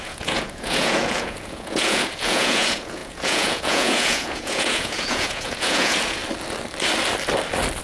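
Wet sponges loaded with a paste-and-powder mixture being squeezed by hand: about a dozen crackly squeezes, some quick and some drawn out over a second.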